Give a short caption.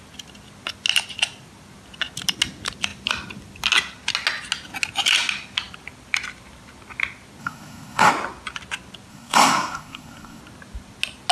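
Plastic clicks and small knocks as the Saful TS-K508 wireless doorbell's push-button transmitter is handled while its 23A 12V battery is fitted, with two louder snaps late on as the case is closed.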